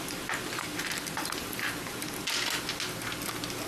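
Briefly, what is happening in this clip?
Persian kitten being hand-fed with chopsticks from a plastic bowl: scattered short clicks and crunches of chopsticks and chewing, coming in small clusters over a steady low hum.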